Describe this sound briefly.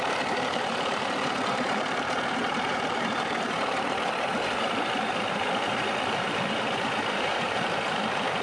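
Evinrude 25 hp outboard motor, cowling off, running steadily. It has been restarted with its thermostat refitted and the water cover back on under a new gasket, and is being run to check for leaks.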